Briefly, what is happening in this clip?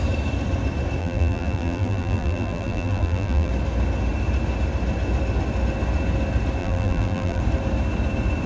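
Heritage diesel locomotive running, a steady low rumble with a steady high whine, slowly growing louder.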